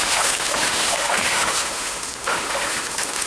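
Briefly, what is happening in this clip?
Moose calf wading through shallow water, splashing unevenly with its steps.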